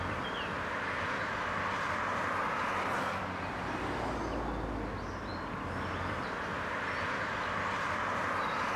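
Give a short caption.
Urban traffic noise.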